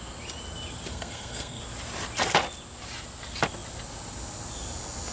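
Wooden board knocking onto sawhorses as it is laid across them: two quick knocks about two and a half seconds in, then a third a second later. A steady high insect drone runs underneath.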